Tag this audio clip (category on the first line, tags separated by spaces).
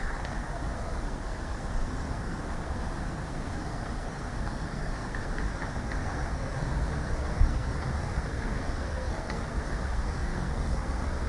Soundscapes > Nature
alice-holt-forest artistic-intervention Dendrophone modified-soundscape nature phenological-recording soundscape weather-data